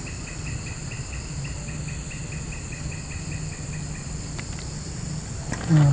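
An insect chirping in a fast, even pulse of about five high chirps a second, which stops about three and a half seconds in. Near the end there is a brief voice sound and a few light clicks.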